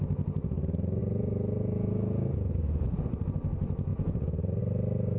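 Motorcycle engine under way, heard from the rider's position. Its pitch climbs about half a second in, dips briefly near the middle, then climbs again and holds steady, with a low rumble of wind and road noise underneath.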